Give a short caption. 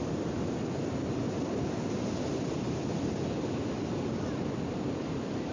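Ocean surf breaking and washing up a beach: a steady, continuous rush of waves, with some wind on the microphone.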